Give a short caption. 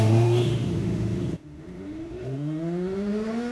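Benelli 600i's 600 cc inline-four revved in neutral: about a dozen short throttle blips, each rising and falling back, with a steady idle between two bursts of blips.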